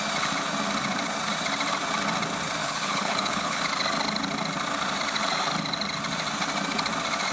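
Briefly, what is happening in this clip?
Power drill running steadily under load as a 1¼-inch flat wood bit bores through a timber floor joist, with a steady high whine.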